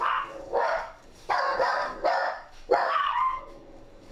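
Several household dogs barking, about five loud barks in quick succession, dying down about three and a half seconds in: alert barking at someone arriving at the house.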